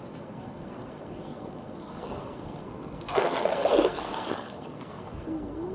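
Waves washing steadily, with a splash about three seconds in as a lead-weighted cast net lands in the sea.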